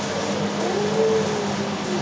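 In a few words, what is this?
dog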